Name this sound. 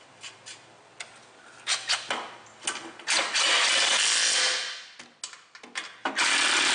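power tool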